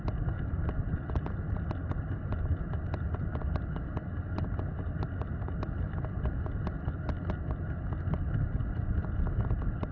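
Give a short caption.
Steady road noise of a vehicle driving at speed on a wet road: tyre and wind rumble with a constant light crackle.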